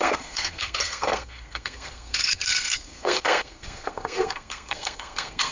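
A series of light metallic clanks, knocks and rattles as a folding bike work stand is set down and its legs opened. The stand is a wooden beam on orange metal legs.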